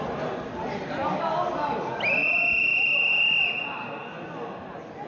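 A referee's whistle gives one steady blast of about a second and a half, about halfway through, stopping the wrestling bout. Voices of coaches and spectators come before it.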